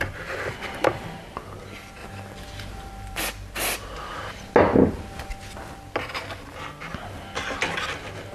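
Two short hisses of Mitre Fix activator sprayed from an aerosol can onto freshly glued joints, about three and three and a half seconds in. Around them are small knocks and rubbing as wooden framing parts and clamps are handled on the bench, and the loudest sound is a single sharp knock about four and a half seconds in.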